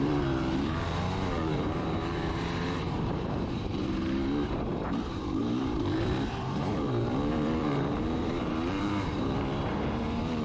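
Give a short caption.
Dirt bike engine revving up and down as it is ridden through soft sand.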